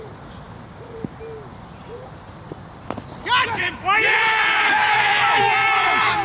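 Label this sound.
cricket fielders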